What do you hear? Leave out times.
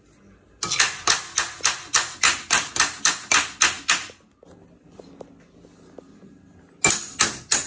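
Socket ratchet wrench clicking as it turns a bolt on a pit bike's fork triple clamp.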